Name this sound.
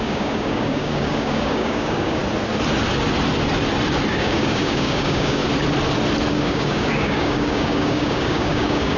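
stream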